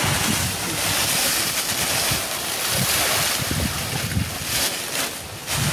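Dry fallen leaves rustling and crunching as armloads are scooped up off the forest floor and carried, a continuous noisy swish that rises and falls with each grab.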